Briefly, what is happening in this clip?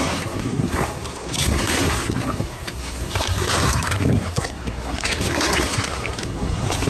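Wind noise on the microphone, with irregular splashing and sloshing as a borzoi wades through shallow water.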